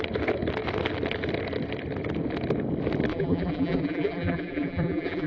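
Mountain bike rolling along a dirt and sand trail, picked up by a bike-mounted action camera: a steady rumble of tyres with many small clicks and rattles from the bike, mixed with wind on the microphone.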